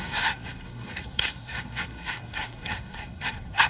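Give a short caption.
Yellow-gold diamond tennis chain being moved about by hand on cloth: its links and stone settings click and rub in quick, irregular ticks, a few of them louder, over a steady low hum.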